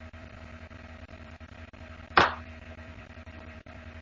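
Steady electrical hum with a single sharp knock a little past halfway, on the workbench where the soldering iron is being lifted off the part.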